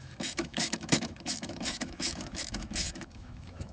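Irregular sharp clicks and rattles, several a second, of screws being backed out of an amplifier's plastic mounting plate and the plate and hardware being handled.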